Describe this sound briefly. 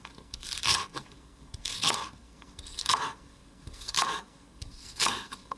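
Kitchen knife chopping a thick green onion (daepa) into large chunks on a wooden cutting board.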